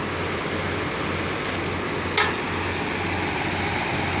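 Case CX220C excavator's diesel engine idling steadily, with one sharp click about two and a half seconds in.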